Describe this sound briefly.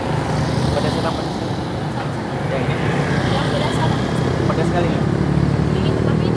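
Road traffic at a street intersection: vehicle engines running and passing continuously, with people talking nearby, their voices indistinct.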